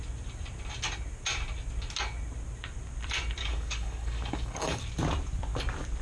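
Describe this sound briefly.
Metal clicks and clacks from a mortise gate lock being worked: lever handle and key turned, latch and bolt snapping in and out, and the steel gate knocking against its frame.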